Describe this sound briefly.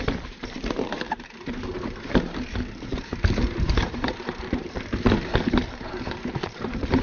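Santa Cruz Bronson enduro mountain bike descending a rocky dirt trail: tyres crunching over loose stones, with frequent sharp knocks and rattles from the bike as it hits rocks.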